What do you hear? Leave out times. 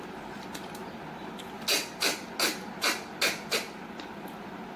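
Close-up eating sounds from a snail curry and rice meal eaten by hand.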